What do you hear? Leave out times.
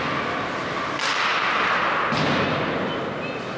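Three sharp bangs, each trailing off in a long echo.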